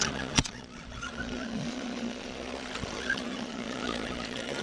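Wind buffeting the microphone over waves and water washing against rocks, with one sharp click about half a second in and a steady low hum underneath.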